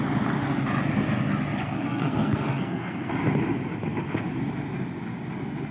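A vehicle engine running steadily under wind noise on the microphone, growing gradually quieter.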